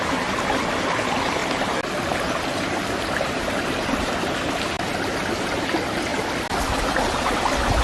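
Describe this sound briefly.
Steady outdoor rushing noise, like flowing water in a stream.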